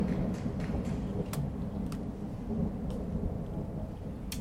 "Wednesday afternoon with storm and rain in the time of COVID19" Soundscape
Chapter XCVI of Ascolto il tuo cuore, città. I listen to your heart, city
Wednesday, June 3rd 2020. Fixed position on an internal terrace at San Salvario district Turin, eighty-five days after (but day thirty-one of Phase II and day eighteen of Phase IIB and day twelve of Phase IIC) of emergency disposition due to the epidemic of COVID19.
Start at 5:02 p.m. end at 5:48 p.m. duration of recording 45’32”